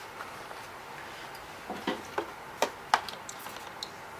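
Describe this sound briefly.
Short hisses of silicone spray going into a stiff Honda GCV160 recoil starter.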